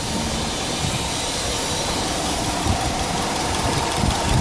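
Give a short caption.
Subaru Legacy 2.0GT's EJ20 turbocharged flat-four engine idling.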